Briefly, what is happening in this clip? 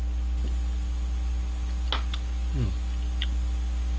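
Steady electrical mains hum picked up in the microphone's recording chain.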